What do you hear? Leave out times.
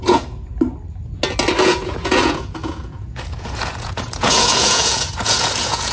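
Water pouring and splashing, with scattered clinks of hard items against a pot or dish.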